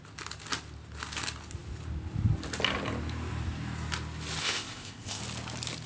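Plastic snack packet crinkling and crackling in short, irregular bursts as it is handled, with the loudest crackle about two seconds in.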